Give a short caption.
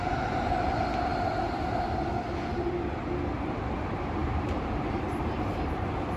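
London Underground Jubilee line 1996-stock train running through a tunnel, heard from inside the carriage.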